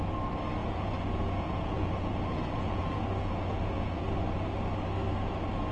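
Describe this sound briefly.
Fendt 828 Vario tractor's diesel engine and drivetrain heard from inside the cab, running at a steady working speed under load with an even, low drone.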